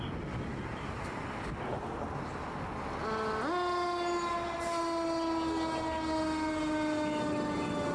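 Heavy rescue fire truck pulling out with its diesel engine running. About three seconds in comes a brief horn blip, then a long air horn blast held for about five seconds, its pitch sagging slightly.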